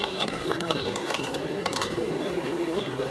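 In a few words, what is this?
utensils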